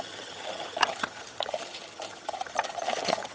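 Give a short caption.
A Cardigan Welsh corgi's paws running over dry dirt and fallen leaves.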